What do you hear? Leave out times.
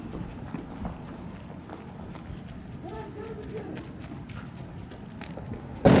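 Voices and scattered small pops over outdoor background noise during a night street clash.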